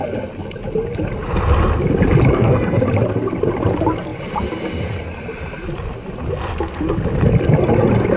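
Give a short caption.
Muffled underwater sound picked up by the camera.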